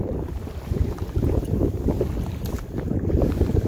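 Wind buffeting the microphone, a low, uneven rumble, on a boat drifting in a breeze.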